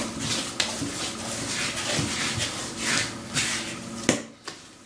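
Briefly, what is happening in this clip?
Hands kneading soft yeast dough on a silicone baking mat: squishing and pressing with irregular dull thumps.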